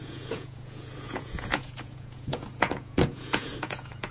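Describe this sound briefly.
Scattered light clicks and taps of hard plastic being handled: a hunting torch and its coiled-cord remote tail switch picked up and fiddled with.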